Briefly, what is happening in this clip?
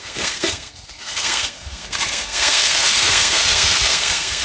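Plastic wrapping rustling and crinkling as a new rolled windbreak is unwrapped by hand.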